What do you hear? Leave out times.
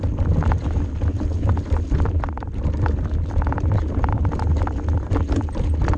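Mountain bike descending a steep, rough dirt singletrack at speed: a steady low noise of tyres rolling over dirt, with dense, irregular rattles and knocks from the bike over roots and rocks.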